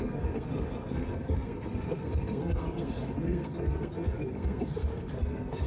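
Gorenje WA65205 front-loading washing machine mid-wash: water sloshing in the turning drum, with dull low thumps every half second or so.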